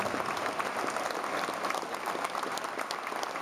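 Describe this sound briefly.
Audience applauding steadily, many people clapping in a reverberant church.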